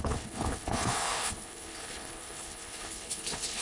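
Hand pressing and rubbing the taut vinyl of an inflated Intex Explorer 100 boat: a few soft knocks and creaks in the first second and a half, ending in a brief rustle.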